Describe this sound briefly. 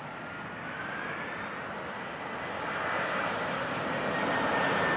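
The four CFM56 turbofan engines of an Airbus A340-300 on final approach, growing steadily louder as the airliner nears.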